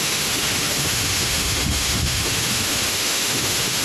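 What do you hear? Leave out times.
Heavy rain pouring onto standing floodwater, a steady hiss.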